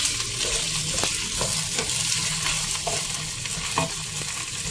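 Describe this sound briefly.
Chicken wings sizzling in oil in a non-stick wok, with a wooden spatula stirring and scraping them and clicking against the pan.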